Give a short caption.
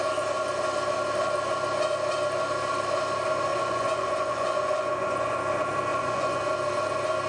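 Milling machine cutting a slot with a T-slot cutter fed slowly, a steady whine in two tones under the hiss of a compressed-air blow gun clearing the chips.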